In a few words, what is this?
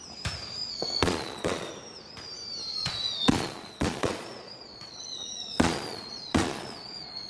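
fireworks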